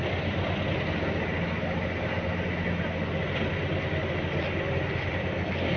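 Heavy engine of a telescopic boom lift running steadily, with a low, even hum and no knocks or impacts.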